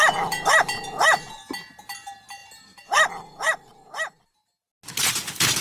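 Small dog barking: three quick high-pitched barks, then a pause and two or three more. About five seconds in, a different noisy, clattering sound begins.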